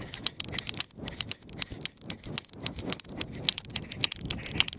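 Quick, irregular running footsteps and the knocking and rustle of a handheld camera jostled in the runner's hand during a sprint, over a low rumble of wind and movement on the microphone.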